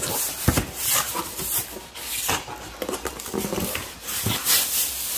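Cardboard shipping box being opened by hand: flaps pulled open with cardboard scraping and rustling, and sharp knocks about a third of half a second in and again about half a second in.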